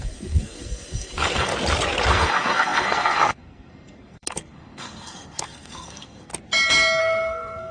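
Thick, wet batter squelching and dripping as a hand lifts it out of a bowl, loudest for a couple of seconds and stopping suddenly. Then come a few sharp knocks, and a bell-like metallic ring that fades over about a second and a half.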